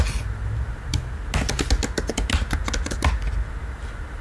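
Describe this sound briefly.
Typing on a computer keyboard.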